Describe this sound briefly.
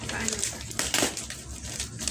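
Gift wrapping paper being torn and crumpled off a long wrapped present, in irregular ripping and rustling.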